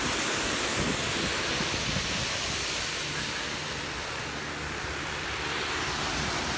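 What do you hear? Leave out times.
Ocean surf washing in steadily, with wind buffeting the microphone in low rumbles.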